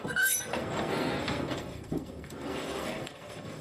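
Metal up-and-over garage door being opened: a short squeak about half a second in, then a long run of scraping noise as the panel swings up, with a sharp click a little after three seconds.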